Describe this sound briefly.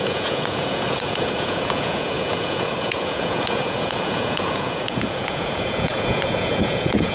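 Wood campfire crackling.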